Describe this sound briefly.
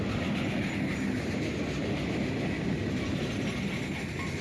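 Freight train of empty gondola cars rolling steadily past.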